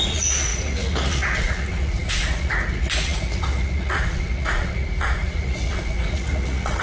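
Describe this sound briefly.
Table tennis balls clicking.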